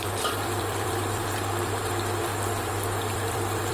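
Sugar syrup boiling in a stainless steel saucepan, a steady bubbling hiss as it cooks to about 116 °C, with a low steady hum underneath. There is a brief click about half a second in.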